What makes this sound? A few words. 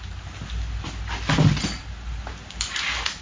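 cordless ratchet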